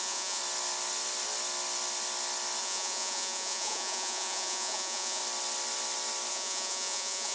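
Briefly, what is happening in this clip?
Industrial ultrasonic cleaning tank running: a steady hiss from the cleaning solution over a cluster of steady hum tones, as a cutting-tool part held in the bath has oil, grease and chips blasted off it.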